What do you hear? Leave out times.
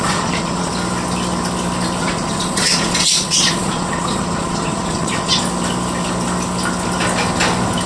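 Caged zebra finches: a few short, sharp chirps and clicks scattered over a steady low hum.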